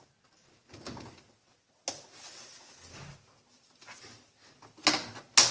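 Hard clicks and knocks from the top ring of a top-loading washing machine's basket being pressed around and its catches snapped into place. There is one sharp click about two seconds in and two loud knocks half a second apart near the end.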